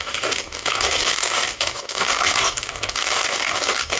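Clear plastic bag crinkling in the hands, in irregular crackles, as it is opened and its papers are slid out.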